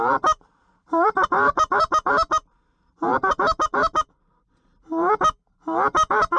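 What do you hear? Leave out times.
Hand-held goose call blown in quick runs of honks and clucks, each note bending up and down in pitch. There are about eight runs of several notes each, with short pauses between them.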